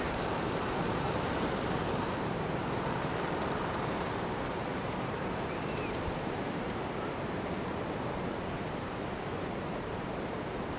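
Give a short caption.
Steady noise of ocean surf breaking on a beach, with wind on the microphone.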